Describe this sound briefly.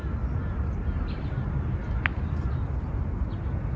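Crows cawing faintly now and then, with a few other bird chirps, over a steady low rumble.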